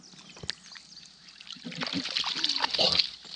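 Shallow creek water splashing and sloshing around a large alligator gar held at the water's edge, with one loud splash near the end. Low voices talk underneath in the second half.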